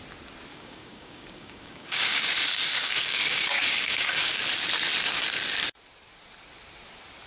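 Raw beef burger patty sizzling on a hot steel shovel blade over a campfire, with a few sharp crackles. It starts suddenly about one and a half seconds in and cuts off abruptly about five and a half seconds in.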